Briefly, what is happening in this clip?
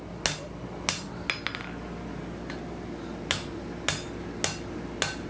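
Hand hammer striking a red-hot high-carbon steel bar set in the anvil's hardy hole, bending it over.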